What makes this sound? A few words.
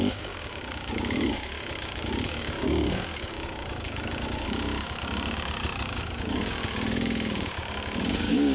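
motorcycle engine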